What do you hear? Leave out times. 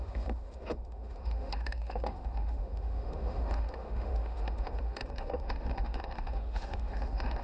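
Mountain bike ridden over a dirt and gravel track, heard from a camera mounted on the bike: a steady, heavy low rumble of tyres and wind on the microphone, with frequent knocks and rattles as the bike goes over bumps.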